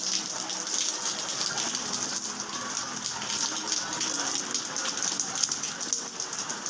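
Steady rain falling, with many individual drops ticking on nearby surfaces over an even hiss.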